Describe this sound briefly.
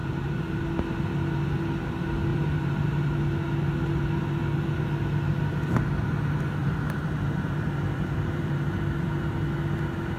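Jet airliner's engines running at low taxi power, heard inside the cabin as a steady rumble and hum.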